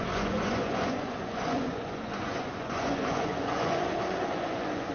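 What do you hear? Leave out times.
Heavy Ashok Leyland truck's diesel engine running as it moves slowly along a muddy track.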